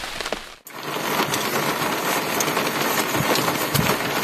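Steady rain. After a sudden cut just under a second in, it is heard from inside a vehicle as an even hiss on the windshield and roof, with a few soft knocks and ticks.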